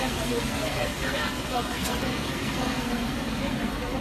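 Indistinct chatter of passing pedestrians over the steady low hum of a large bus idling.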